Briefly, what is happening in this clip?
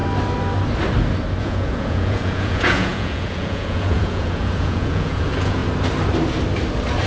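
Scrapyard machinery.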